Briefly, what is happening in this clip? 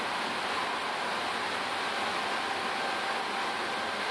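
Tokyu 8500 series electric train with Hitachi GTO inverter control, running at a steady speed and heard from inside a car. A loud, even rush of wheel and running noise.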